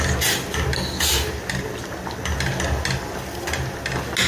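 Wooden spatula stirring fettuccine in a stainless steel pot of water, scraping and clacking irregularly against the pot, loudest near the end, over a low steady rumble. The pasta is being stirred so it won't stick.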